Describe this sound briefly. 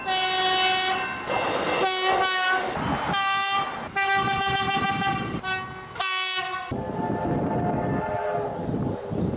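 A series of different train horns, several-note chime horns, sounded one clip after another in short toots and long held blasts, each a chord of several pitches.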